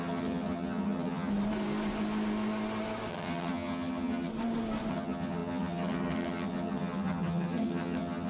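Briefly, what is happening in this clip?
Citroën C2 R2 rally car's four-cylinder engine heard from inside the cabin, running hard at a steady high pitch, with brief dips and recoveries in pitch several times.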